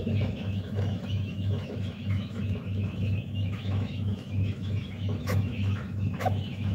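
Newborn kittens squeaking faintly while suckling, over a low rhythmic purr from their Kuril Bobtail mother. Two sharp clicks come about a second apart near the end.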